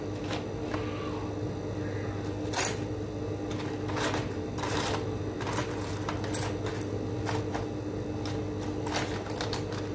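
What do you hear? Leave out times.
Metal bag hardware (buckles, rings and connectors) clicking and clinking irregularly as hands rummage through a plastic tray, over a steady low hum.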